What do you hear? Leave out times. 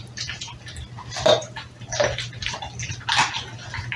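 Pit bull licking and mouthing a chunk of raw meat: irregular wet licks and smacks, with a few louder smacks spread through.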